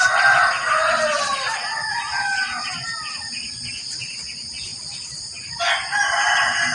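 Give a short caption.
Roosters crowing, about six long crows spaced through the stretch.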